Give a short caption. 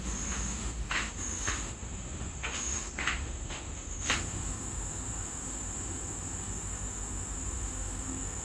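Insects trilling: a steady high-pitched trill.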